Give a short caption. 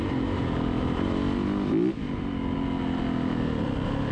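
A 2018 Yamaha YZ450F's single-cylinder four-stroke engine ridden hard along a dirt trail.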